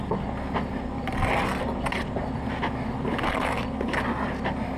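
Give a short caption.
Steel brick trowel scraping and tapping on brick and wet mortar as bricks are pressed into the mortar bed and the squeezed-out mortar is cut off.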